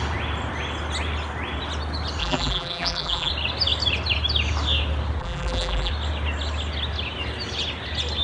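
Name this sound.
birds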